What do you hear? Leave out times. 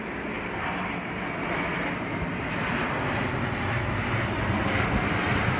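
Jet engines of a C-17 Globemaster and a BAe 146, both four-engine turbofan aircraft, passing low overhead together.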